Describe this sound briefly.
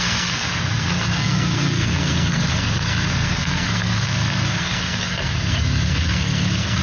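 Raw pork cubes with onion and garlic sizzling in a hot stainless-steel wok.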